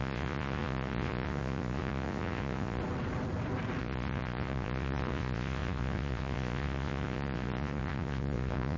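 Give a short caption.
Yamaha Vega underbone motorcycle's small single-cylinder four-stroke engine running at a steady cruise, heard from the rider's seat with heavy wind rush on the microphone.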